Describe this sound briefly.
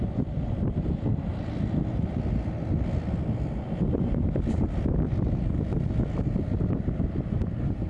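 John Deere 60D mini excavator's diesel engine running steadily under load while its hydraulics drive the boom and bucket, digging in the ditch and swinging to dump the spoil.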